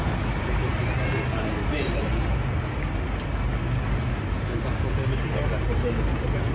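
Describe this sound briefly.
Outdoor city street sound.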